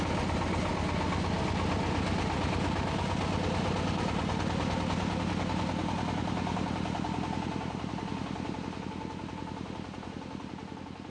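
Engine of a small open farm truck chugging in rapid, even beats as it pulls away, fading steadily until it dies out near the end.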